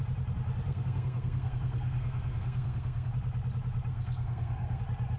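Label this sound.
motorcycle engine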